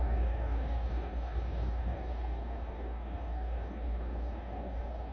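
Rumble of a steam-hauled passenger train, the Battle of Britain class Pacific 34067 Tangmere and its carriages, running away into the distance and fading steadily.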